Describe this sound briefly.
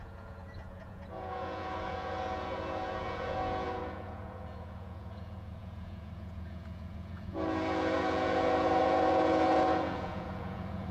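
CSX diesel locomotive's multi-note air horn sounding the grade-crossing signal, long, long, short, long, over the steady low drone of its engine as it approaches. After the last blast the locomotive goes by and loaded hopper cars rumble past with wheel clatter.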